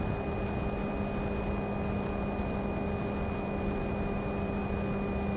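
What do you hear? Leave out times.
Electric motor and propeller of an FPV Raptor RC plane running at a steady pitch, with wind rushing over the onboard microphone.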